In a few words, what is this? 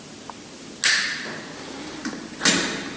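clicks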